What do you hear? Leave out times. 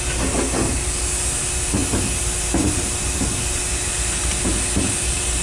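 Steady background hiss with a few faint light taps and clicks as gloved hands handle the aluminium transmission valve body and its gasket.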